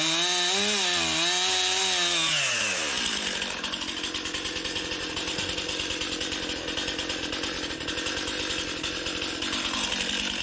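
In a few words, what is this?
chainsaw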